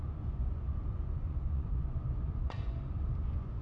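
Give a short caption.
Snooker shot.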